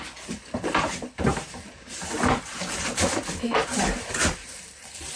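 Brown kraft paper gift bag rustling and crinkling as hands rummage inside it and turn it over, in a string of separate sharp crackles.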